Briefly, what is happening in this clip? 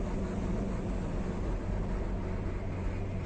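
Steady engine drone and road rumble heard from inside a vehicle's cabin while driving at highway speed.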